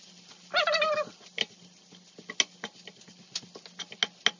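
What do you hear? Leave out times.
Wooden spoon clacking and scraping against a nonstick frying pan while stir-frying rice, a fast irregular run of light clicks.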